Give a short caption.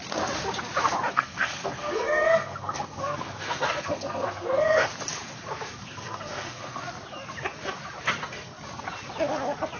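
A flock of native chickens clucking and calling while they feed.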